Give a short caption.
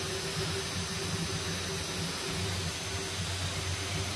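A 125 mm random orbital sander with 60-grit paper runs steadily on a lacquered veneer tabletop, cutting through the old coating to bare wood. It makes a steady hum with a thin high whine over a hiss.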